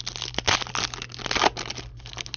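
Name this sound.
card packs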